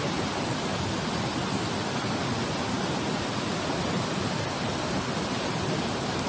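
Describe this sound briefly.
Waterfall's falling water making a steady, loud rush of noise that does not change.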